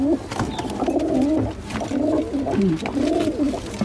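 Domestic pigeons cooing over and over in low, rolling calls, with a few sharp wing flaps and knocks as a bird flutters.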